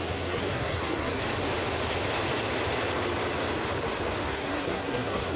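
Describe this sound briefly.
Railroad cars of a CSX freight train rolling steadily past, with continuous wheel-on-rail noise and clickety-clack over the rail joints.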